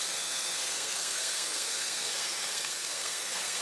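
A steady, even high-pitched hiss that does not change.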